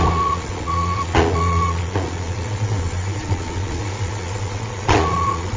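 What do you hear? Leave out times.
Dump truck sounds.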